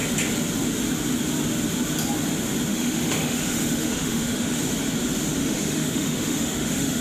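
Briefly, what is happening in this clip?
Loud steady noise of a commercial wok station, its gas wok burners and overhead extraction hood running, with scattered sharp metal clinks of a ladle against a wok.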